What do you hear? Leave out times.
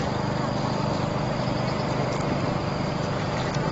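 Insects, cricket-like, chirping in repeated short high trills over a faint steady outdoor background.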